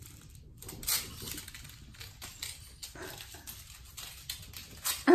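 Light taps and rustling of kittens playing with toys on a wood floor and cat bed, then near the end a short, loud, wavering meow from a cat.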